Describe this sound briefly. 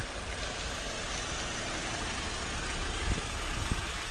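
Outdoor vehicle and traffic noise with a low, unsteady rumble.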